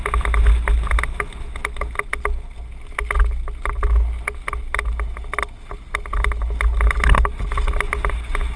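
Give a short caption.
Mountain bike descending a rough dirt trail, heard from a helmet-mounted camera: steady rattling and clattering of the bike over bumps, under heavy low wind rumble on the microphone that surges and fades with speed.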